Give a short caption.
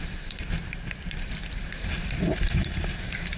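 A sailing yacht pushes through rough sea: its bow wave and spray rush along the hull while wind rumbles on the camera microphone. Frequent sharp ticks and splashes sound throughout.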